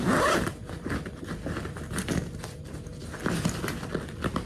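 A polyester backpack being handled: fabric rustling and crinkling, with scattered small clicks and a couple of sharper ones near the end.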